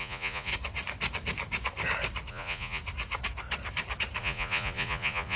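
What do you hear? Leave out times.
Knife blade scraping a piece of dry wood in rapid, even strokes, taking off fine scrapings as fire tinder.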